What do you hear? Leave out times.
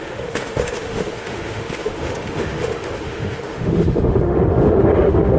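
Wind buffeting the camera microphone over the rattle and tyre noise of mountain bikes riding a dirt track.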